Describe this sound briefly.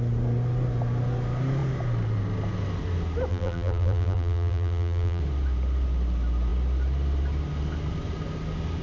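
Suzuki Vitara's engine running under load on a rough off-road track, its pitch rising and falling as the throttle changes.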